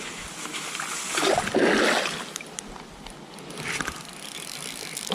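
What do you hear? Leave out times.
Fishing reel being worked while a hooked barbel is played: mechanical ticking and handling noise at the reel.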